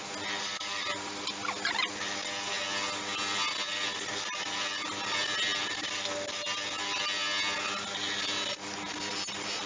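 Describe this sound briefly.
Turning tool cutting the bottom of a spinning bowl blank of resin and stabilized dog treats on a lathe: a steady scraping, shaving hiss over the lathe's motor hum.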